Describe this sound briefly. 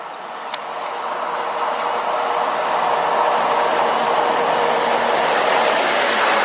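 Passenger train passing close at speed.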